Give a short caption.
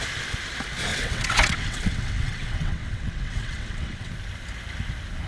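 Rio Grande river water running steadily around a raft, with wind rumbling on the microphone.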